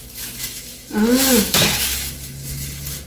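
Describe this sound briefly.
Clear plastic bag crinkling while a metal scissor-arm microphone stand is handled.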